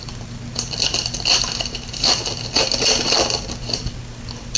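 Foil wrapper of a 2022 Bowman baseball card pack being torn open and crinkled: a run of crackling rustles from about a second in until about three and a half seconds.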